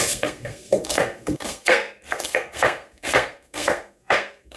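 Chef's knife dicing an onion on a wooden cutting board, the blade striking the board in a steady rhythm of about three strokes a second.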